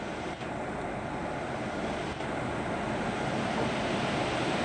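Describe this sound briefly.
Indian Railways passenger train hauled by a WAP7 electric locomotive rolling past along the platform line.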